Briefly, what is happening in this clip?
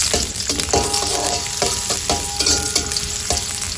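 Chopped shallots sizzling in hot oil in a metal wok.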